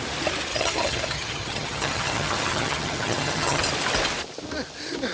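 Heavy rain pouring down, with water rushing over rocks and scattered sharp drop splashes; the downpour noise drops away sharply near the end.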